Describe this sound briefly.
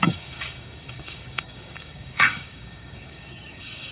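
Four sharp knocks at uneven intervals, the first and last the loudest, over a faint steady low hum.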